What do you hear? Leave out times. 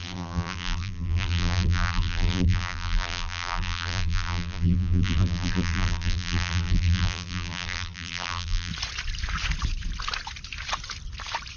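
Hands sloshing and squelching through shallow muddy water.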